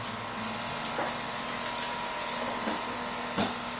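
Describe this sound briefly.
Several light clinks and knocks of a metal spatula and a glass lid against non-stick frying pans on a gas stove, over a steady background hiss.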